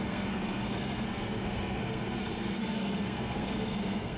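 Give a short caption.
Hydrema 912 articulated dump truck's diesel engine running steadily under way, with a high wavering whine over the engine drone.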